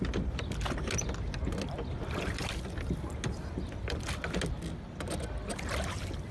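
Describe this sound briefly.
A small rowboat being rowed with wooden oars: irregular sharp knocks of the oars in their oarlocks and splashes as the blades dip, over a steady low rumble.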